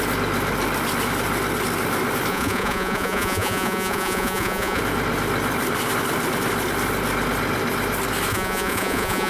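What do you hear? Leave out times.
Excavator's diesel engine running steadily as its arm works a bale-grabbing attachment.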